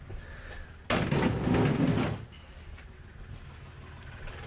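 A rough scraping rumble lasting just over a second, from something being shifted or dragged in the shop, over a steady low hum.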